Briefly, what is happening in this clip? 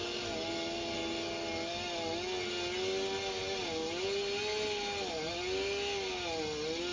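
Two-stroke chainsaw running, its pitch rising and dipping over and over with throttle and cutting load, over a steady low engine rumble.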